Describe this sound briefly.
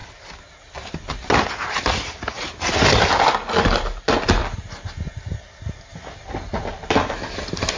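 Jack Russell Terrier tearing apart a cardboard pizza box with its teeth and paws.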